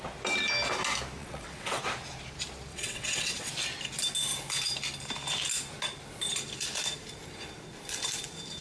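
Light metallic clinks and rattles of a small single-cylinder engine being reassembled by hand: the timing chain and a hand tool knocking against the aluminium cylinder and crankcase as the cylinder is worked down over the piston. A sharper knock comes just under half a second in.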